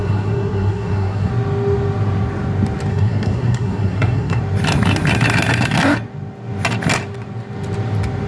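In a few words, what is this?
impact wrench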